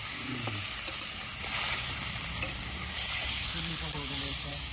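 Chicken pieces and potatoes sizzling in hot oil in a steel wok, with a metal spatula clicking and scraping against the pan now and then.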